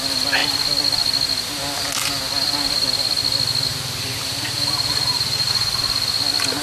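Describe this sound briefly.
An insect trilling steadily at a high pitch in the forest, broken now and then by short gaps, with a few small clicks and rustles of hands handling the food.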